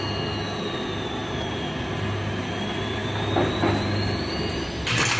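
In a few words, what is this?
factory machinery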